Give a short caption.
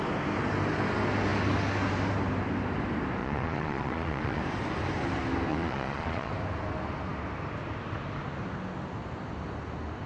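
Road traffic on a wide multi-lane city road: a steady rush of cars passing.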